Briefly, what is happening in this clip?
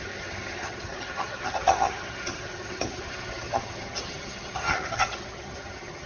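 Chicken pieces sizzling steadily in oily liquid in a nonstick frying pan.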